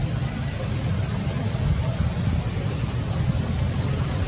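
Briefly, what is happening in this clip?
Steady low outdoor rumble, like wind on the microphone, with no animal calls.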